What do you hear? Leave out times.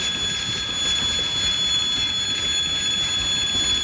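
Freight train wagons rolling past steadily, with a continuous high-pitched tone over the rumble of the wheels.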